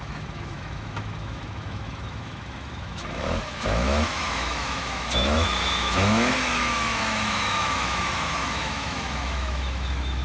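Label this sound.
car engine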